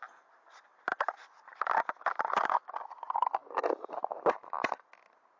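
Handling noise on the microphone: rustling and a string of sharp knocks and clicks as the camera is moved about against a puffer jacket. The noise is loudest from about one to four and a half seconds in.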